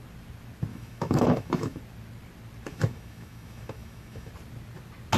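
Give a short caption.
Small plastic housing of a solar motion LED light being handled and pried open by hand: a few sharp plastic clicks and rattles.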